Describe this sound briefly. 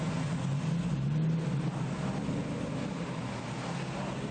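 A car engine running steadily, its low note rising and falling slightly.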